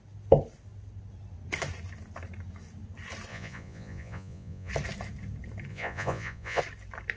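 Popcorn coated in wet resin being stirred with a wooden stick and worked by a gloved hand in a small plastic bowl: soft, sticky, irregular rustling and clicking from about one and a half seconds in, after a single knock just under half a second in.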